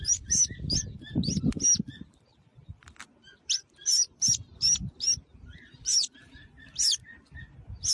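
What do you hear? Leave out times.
A newly hatching chick peeping: loud, short, very high peeps in quick runs of four to six, several runs in a row, with fainter lower chirping between them.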